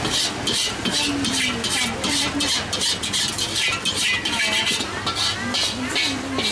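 Quick, irregular scraping strokes inside an empty carbon-steel wok, about three a second, as it is worked around by hand.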